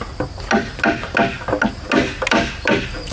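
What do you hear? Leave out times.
Wood being struck by hand with a hand tool.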